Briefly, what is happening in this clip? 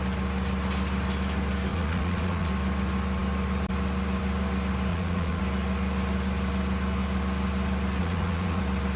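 The engine of a Foley Belsaw M-14 circle sawmill runs steadily without load, keeping the saw turning between cuts, with an even drone.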